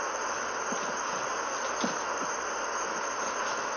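Steady high-pitched chorus of night insects, unbroken throughout.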